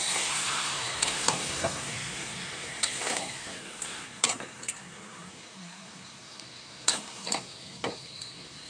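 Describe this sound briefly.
Mutton pieces sizzling in oil in a kadai as they are browned with spices (bhuna), stirred and turned with a metal spatula that scrapes and clicks against the pan.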